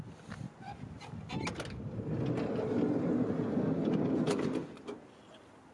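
Side door of a Ford E-150 van being opened: a couple of sharp latch clicks, then a loud rumbling scrape lasting about two and a half seconds that ends with a sharp clack.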